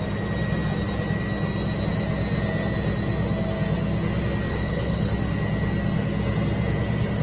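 IFB Senorita WXS front-loading washing machine running: a steady low hum with a faint high-pitched whine over it.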